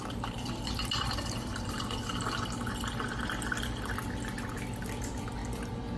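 Lemonade pouring from a pitcher into a glass of ice cubes, a steady splashing stream with one sharp clink about a second in. The pour stops near the end.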